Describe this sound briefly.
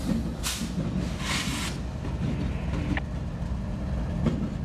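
CSX freight train rolling past.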